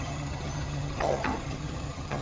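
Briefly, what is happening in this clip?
Garbage truck's diesel engine running steadily.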